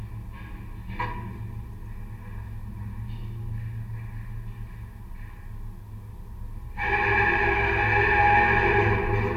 Vyžuonos, Lithuania, water tower
contact microphones on a lightning rod of abandoned watertower